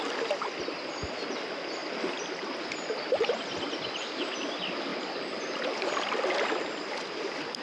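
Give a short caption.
Shallow river current running steadily over a stony riffle, with faint chirps on top.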